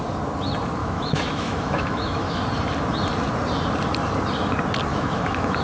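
Short bird chirps repeating about every half second over a steady outdoor hiss, with one sharp knock about a second in.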